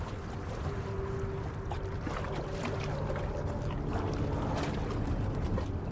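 Wind rumbling on the microphone over water sloshing around a large dog, a Doberman–Rottweiler mix, as it paddles through the bay, with a few small splashes.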